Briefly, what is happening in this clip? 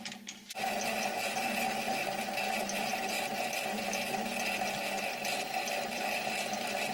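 7x16 mini lathe taking a thread-cutting pass under power feed.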